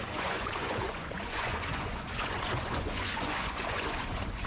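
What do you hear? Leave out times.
Kayak paddle strokes splashing in canal water, one after another, with wind buffeting the microphone at times.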